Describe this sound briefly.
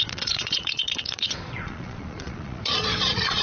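A metal spatula clinking and scraping against a metal kadai.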